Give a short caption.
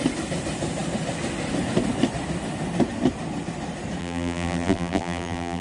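Narrow-gauge steam train running, with steady running noise and wheels clattering over the rails.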